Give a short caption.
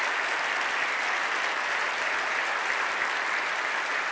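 A large audience applauding, many hands clapping in one dense, steady wash of sound.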